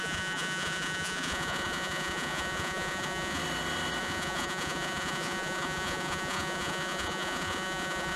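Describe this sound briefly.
Fire-service truck machinery running steadily.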